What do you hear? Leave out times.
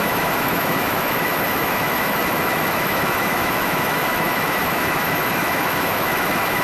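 Steady drone of an aircraft's engines heard from inside the aircraft: an even rushing noise with a steady high whine running through it.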